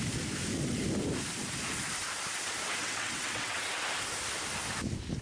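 Steady rush of wind on the microphone mixed with the hiss of skis sliding over snow. The rush drops off sharply about four and a half seconds in.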